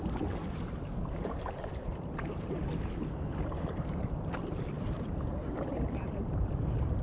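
Kayak paddling: double-bladed paddle strokes and water splashing and dripping, with a few small knocks, under a steady rumble of wind on the microphone.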